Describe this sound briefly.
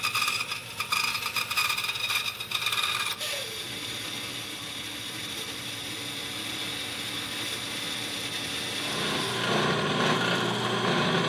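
A small electric power tool running with a steady whine of many tones.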